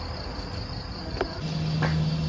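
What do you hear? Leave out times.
Crabs frying and sizzling in a hot wok as they are stirred, with sharp clicks and scrapes of a utensil against the metal.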